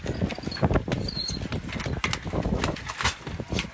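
Racing bicycles clicking and clattering close by as riders squeeze past fallen bikes and remount after a crash: many sharp, irregular clicks and knocks over a rushing noise.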